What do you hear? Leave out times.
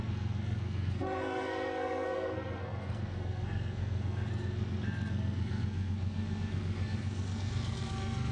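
Nathan K5HL air horn on a Norfolk Southern ES44AC diesel locomotive sounding a sequence of blasts.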